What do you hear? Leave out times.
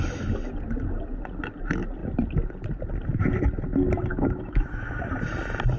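Scuba diver breathing through a regulator underwater.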